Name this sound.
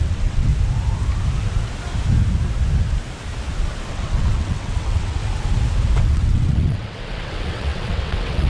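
wind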